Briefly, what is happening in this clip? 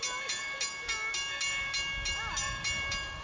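Grade-crossing bell ringing steadily while the 2-6-0 steam locomotive approaches, its exhaust chuffing faintly.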